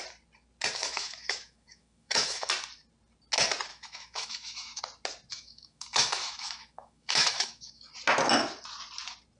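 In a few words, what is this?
planner punch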